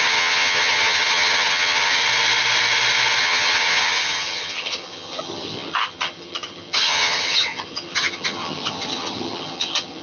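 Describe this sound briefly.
Electric arc welding on a steel workpiece.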